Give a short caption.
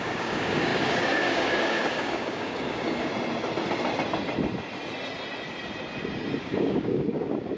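An EF65 electric locomotive hauling flat wagons loaded with rails passes through at speed.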